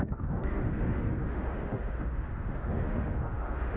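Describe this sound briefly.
Loud, steady roar of rushing seawater and wind buffeting an action camera's microphone while surfing.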